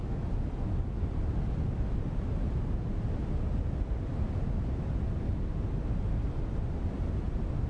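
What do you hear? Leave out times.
Steady rushing background noise, heaviest in the low end, with no distinct sounds standing out.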